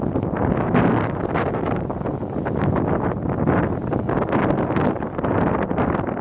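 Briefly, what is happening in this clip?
Strong wind buffeting the camera's microphone: a loud, steady rush with frequent short gusts.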